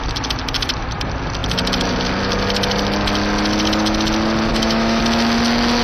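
Porsche engine pulling hard under acceleration on track, heard from inside the car over loud rushing noise. Its note climbs steadily from about a second in, then breaks off near the end at an upshift.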